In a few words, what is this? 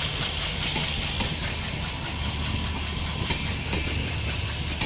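passenger train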